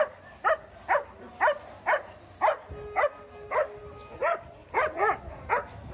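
A dog barking over and over, short sharp barks about two a second, each dropping in pitch.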